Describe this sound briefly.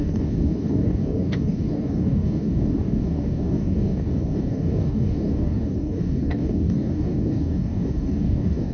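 Steady low roar of cabin noise inside a Boeing 767-300 as it climbs out after takeoff, heard from a window seat over the wing. A few faint clicks come through the roar.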